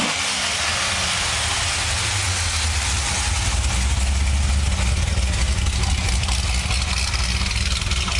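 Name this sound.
car exhaust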